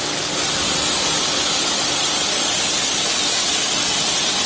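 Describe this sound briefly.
CNC hot spinning machine running.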